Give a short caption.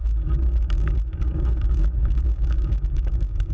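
Steady loud low rumble of riding noise picked up by a camera mounted on a road bike's handlebars while climbing on asphalt: wind on the microphone and road vibration.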